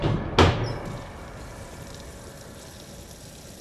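Two knocks in quick succession near the start, the second louder, followed by faint steady background noise.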